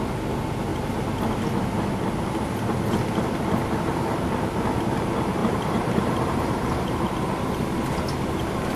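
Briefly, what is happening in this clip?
Cabin sound of a 2010 NABI 40-foot suburban transit bus underway.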